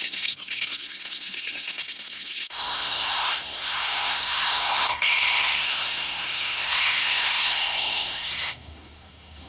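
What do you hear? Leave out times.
Sandpaper rubbed back and forth by hand along a steel knife blade made from a bearing, a dense scratchy hiss.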